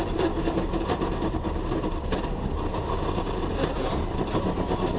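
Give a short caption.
Rally car's engine and drivetrain running steadily at cruising speed, heard from inside the cabin, with tyre and road noise.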